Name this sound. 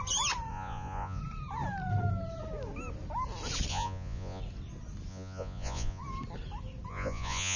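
puppy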